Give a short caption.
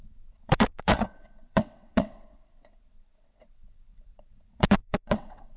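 Shotgun shots fired at a passing flock of ducks, in three volleys with a brief echo after each.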